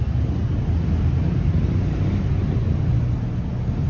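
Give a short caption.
City road traffic: vehicle engines running in a steady low rumble with tyre and road noise.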